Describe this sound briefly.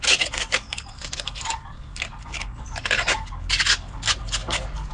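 Irregular scraping and clicking as hands work a white plastic pipe elbow into place on a septic tank's inlet, over a steady low hum.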